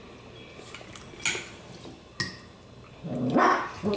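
Eating sounds at a table: a couple of light clicks of chopsticks and a fork against bowls, then a louder slurp of fettuccine noodles about three and a half seconds in.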